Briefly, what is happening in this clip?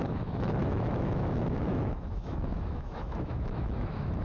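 Wind rumbling steadily on the microphone, with waves breaking on the shore beneath it.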